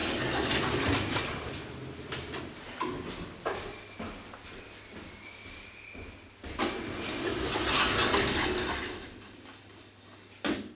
monheim, sankt josef krankenhaus, aufzug
aufzugfahrt morgens
soundmap nrw: social ambiences/ listen to the people - in & outdoor nearfield recordings